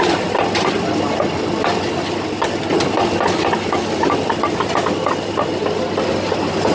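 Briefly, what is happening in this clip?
Chinese cleaver chopping cooked chicken on a thick round wooden chopping block.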